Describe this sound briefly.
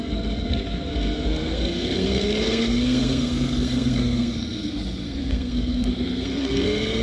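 Motorcycle engine running under way.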